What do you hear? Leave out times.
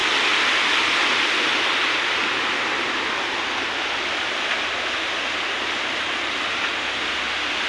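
Heavy downpour over a flooded street, with rushing floodwater: a steady rush of water that holds without a break.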